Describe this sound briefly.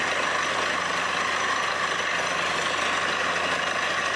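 Truck-mounted borewell drilling rig running steadily under load while it drills, blowing mud and water up out of the bore, as a loud, unchanging engine drone.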